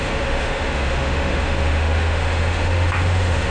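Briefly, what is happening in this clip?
Steady fan hum with a constant mid-pitched whine and a low rumble that swells and fades, plus a couple of faint clicks.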